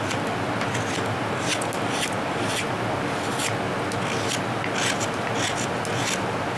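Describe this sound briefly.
Hook knife carving out the bowl of a birch spoon.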